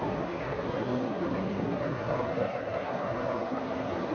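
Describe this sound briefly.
Several V8 saloon race cars running hard around a dirt oval, their engine notes repeatedly rising and falling as the cars go through the corners and down the straights.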